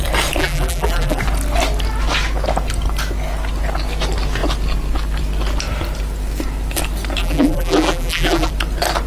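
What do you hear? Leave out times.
Close-miked eating sounds of chicken and rice eaten by hand.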